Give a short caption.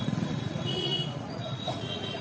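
Crowd chatter from many people talking at once, mixed with street traffic: motorbike and car engines running, with a few short high toots.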